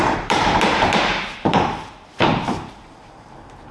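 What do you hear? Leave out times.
Claw hammer driving copper nails through plywood trim and clenching them over against a backing held behind: runs of quick, sharp blows with short pauses between runs.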